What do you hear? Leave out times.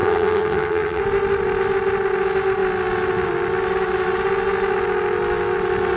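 Electric motors and propellers of an FPV quadcopter whining steadily, several close tones weaving together, the pitch dipping and rising again a few times as the throttle changes.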